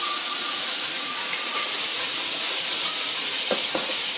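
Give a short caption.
Grouse pieces frying in oil in a cast-iron skillet, a steady sizzle throughout.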